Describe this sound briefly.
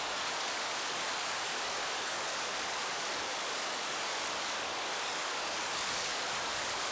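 Wind rushing over the microphone of a camera on a moving scooter.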